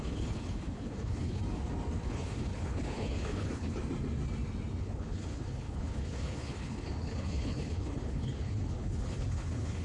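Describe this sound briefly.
CN diesel freight locomotives sounding their multi-note air horn for a grade crossing: two blasts.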